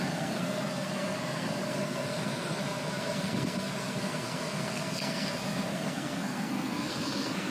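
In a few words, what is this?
machine drone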